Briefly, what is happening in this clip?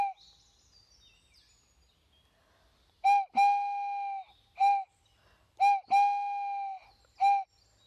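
A handmade whistle blown in a series of short and long toots at one steady pitch.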